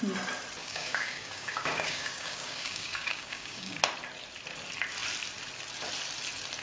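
Battered jackfruit fritters deep-frying in hot coconut oil: a steady sizzle with small crackles as a silicone spatula turns them in the pan. A single sharp click about four seconds in.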